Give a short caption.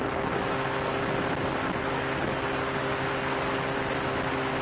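Powered parachute's engine and propeller running steadily in flight, a level droning hum.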